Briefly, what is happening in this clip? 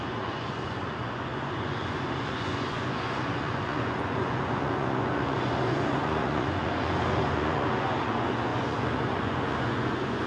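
Boeing 777-300ER's GE90 jet engines: a falling whine as the airliner slows on the runway after landing.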